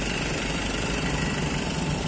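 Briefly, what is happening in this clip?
Heavy earthmoving machinery working: the large diesel engines of an articulated dump truck and a loader run steadily.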